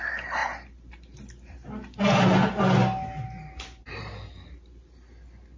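A man's loud wordless vocal outburst lasting about a second, in two pushes about two seconds in, after a shorter breathy sound at the start.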